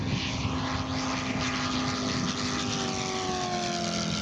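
Giant-scale radio-controlled model warbird flying past, its engine and propeller running steadily; the engine's pitch falls as it passes, about three to four seconds in.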